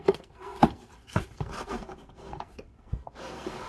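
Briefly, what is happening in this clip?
Cardboard box being opened and handled.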